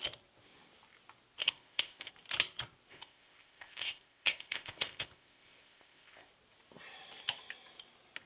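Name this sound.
ratchet wrench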